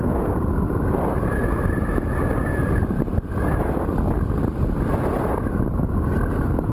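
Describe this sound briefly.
Multiplex EasyStar RC glider in flight: its electric motor and propeller buzz under heavy wind rush on the nose-mounted GoPro's microphone.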